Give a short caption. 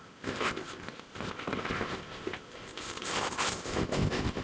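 Handling noise: irregular rustling and light clicks of a jacket and small tackle being handled close to a chest-worn camera.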